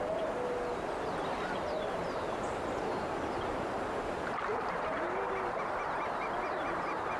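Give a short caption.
Birds calling, many short chirping calls, over a steady background hiss.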